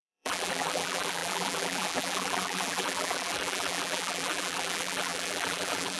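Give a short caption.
Water rushing over a cascading waterfall's shallow rock steps.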